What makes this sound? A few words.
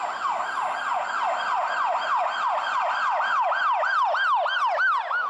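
siren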